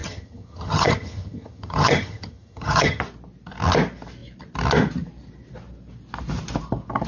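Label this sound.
knife chopping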